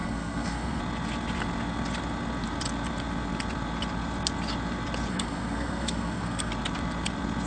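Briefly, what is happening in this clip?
Close-up eating sounds: small clicks and crackles of chewing and of kubos flatbread being torn by hand, scattered throughout.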